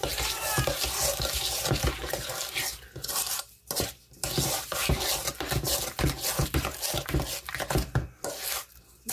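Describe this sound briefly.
A metal spoon stirring and scraping softened cream cheese with sugar in a stainless steel bowl, clinking against the metal, in repeated strokes broken by a few short pauses.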